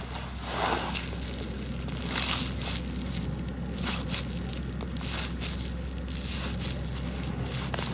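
A hand scoops and squeezes damp groundbait of raw millet, corn grits and grey bread in a plastic bag. The bag crinkles and the bait squishes in short, irregular rustles.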